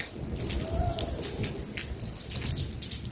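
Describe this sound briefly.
Rain, with scattered raindrops and drips landing at uneven intervals.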